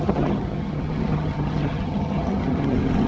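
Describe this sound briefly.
Car engine heard from onboard, rising in pitch several times as it accelerates through the revs, under heavy wind buffeting on the microphone.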